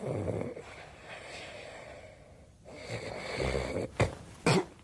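A man snoring in his sleep, then two short loud snorts a little after four seconds in as he wakes.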